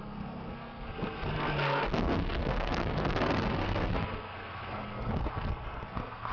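Spitfire Mk XIX's Rolls-Royce Griffon piston engine running at display power as the aircraft flies past, loud for about four seconds and then fading.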